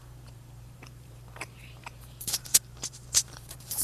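Wet, sticky clicks and smacks of sauced chicken wings being handled and eaten close to the microphone, with most of the sharp clicks coming from about two and a half to four seconds in.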